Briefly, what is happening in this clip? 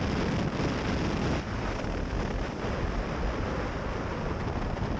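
BMW S1000RR inline-four engine under heavy wind rush at track speed. The revs dip.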